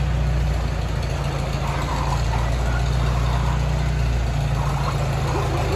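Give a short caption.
1949 Farmall M tractor's four-cylinder engine running at idle.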